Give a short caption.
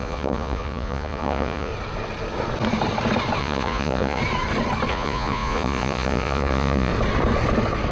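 Small electric RC crawler's motor and gear whine with stones crunching and knocking under its tyres, slowed to half speed.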